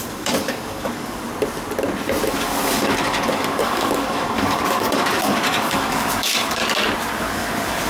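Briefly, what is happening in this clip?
Metal measuring spoon stirring miso seasoning in a plastic measuring cup: irregular scrapes and clinks against the cup.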